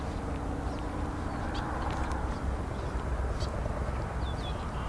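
Steady low outdoor rumble, with a few faint, short high chirps scattered through it.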